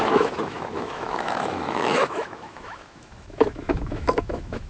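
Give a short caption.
Rubber track of an Argo Avenger 8x8 being pulled off over its tyres.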